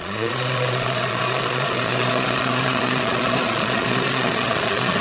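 Countertop blender switched on to blend a smoothie: its motor spins up over about half a second, then runs steady.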